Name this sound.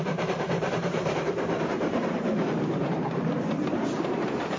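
steam train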